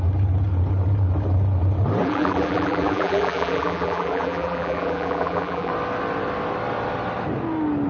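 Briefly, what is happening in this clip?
Bracket dragster's engine: a steady low idle on the starting line.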